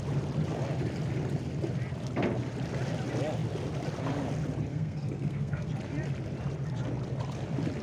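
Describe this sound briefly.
Lakeside ambience: a steady low hum under indistinct distant voices and small waves lapping.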